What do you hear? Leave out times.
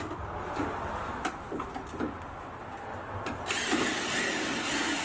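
Cordless drill driving screws.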